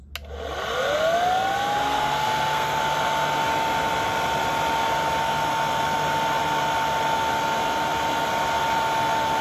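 Homemade centrifugal blower fan switched on about half a second in: its motor spins up with a quickly rising whine, then runs steadily with a high whine and a rush of air.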